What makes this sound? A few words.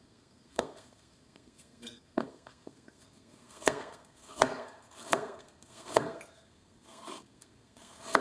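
knife chopping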